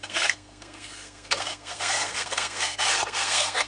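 Scrunched-up sandpaper rubbed back and forth along the leading edge of a 3 mm laser-cut balsa tailplane, rounding the edge off: a couple of short strokes, then about two seconds of quick, continuous rubbing.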